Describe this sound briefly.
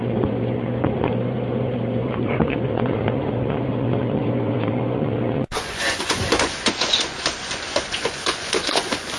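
A steady low hum with a few sharp clicks.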